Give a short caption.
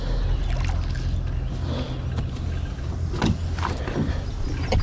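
A hooked fish splashing at the surface beside an aluminum boat.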